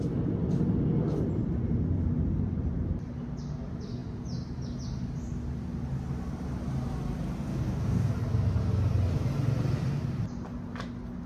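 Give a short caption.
Street traffic.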